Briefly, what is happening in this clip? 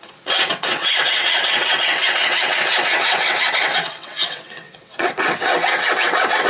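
Fine fretsaw blade cutting thin boulle brass sheet by hand: a fast, even rasp of short saw strokes, broken by a few brief pauses.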